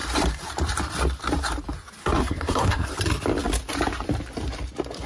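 Irregular knocking, scraping and rustling of a cardboard box and its contents being handled and rummaged through close to the microphone, with the loudest thumps from a little over two seconds in.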